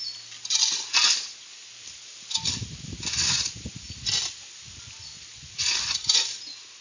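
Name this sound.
shovel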